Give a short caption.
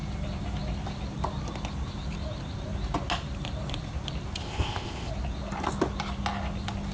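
Small metal clicks and taps as a presser foot is screwed onto an industrial sewing machine with a screwdriver, over a steady low hum.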